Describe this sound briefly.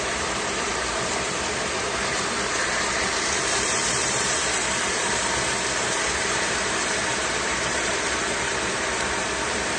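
Bean sprouts and vegetables sizzling steadily in a hot stainless steel pan, with a faint steady hum underneath.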